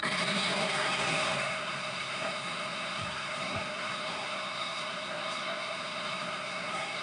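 A 12 V electric oil extractor pump switched on, its small motor starting abruptly and settling within a couple of seconds into a steady whine as it sucks engine oil up through the dipstick tube.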